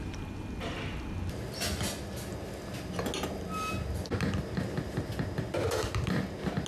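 A whisk stirring a thin flour batter in a glass bowl: faint swishing, with a few sharp taps of the whisk against the bowl in the second half.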